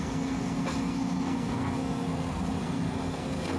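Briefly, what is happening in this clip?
Volvo EC210D excavator's diesel engine running steadily.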